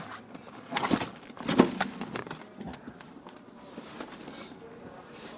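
Hands rummaging in a backpack, small hard things inside rattling and clinking in two loud flurries about one and two seconds in, then a few scattered clicks.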